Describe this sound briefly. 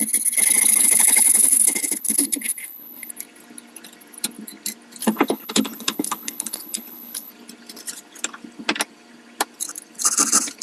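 Coping saw cutting out an opening in a thin wooden rifle handguard, in runs of rapid scraping strokes broken by pauses.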